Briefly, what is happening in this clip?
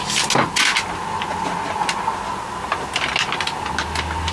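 Pages of a stamp stock book being handled and turned: crisp rustling and crackling of the stiff leaves and their translucent interleaving sheets, with scattered clicks and ticks.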